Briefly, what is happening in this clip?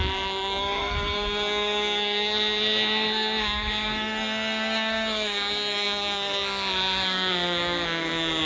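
RC model airplane's motor and propeller droning in flight with a high whine.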